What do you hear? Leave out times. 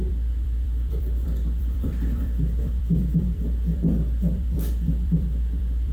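Soft, irregular wooden knocks from the hammer shafts of an 1883 Steinway Model A grand piano action being flexed up and down by hand on their flange hinges, working tight but sound centre pins loose to spec.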